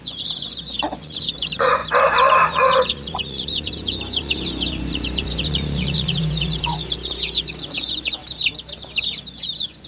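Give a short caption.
A brood of domestic chicks peeping continuously in high, rapid cheeps.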